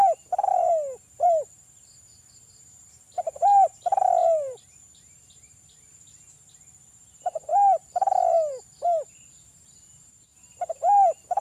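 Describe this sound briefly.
Spotted dove (tekukur) cooing.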